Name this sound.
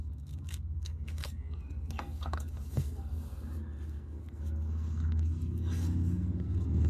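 vehicle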